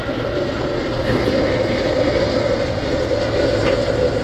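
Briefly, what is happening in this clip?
Jet engine noise from an Airbus A350's Rolls-Royce Trent XWB turbofans on final approach with the gear down. It is a steady rushing sound with a mid-pitched drone, growing slowly louder as the aircraft nears.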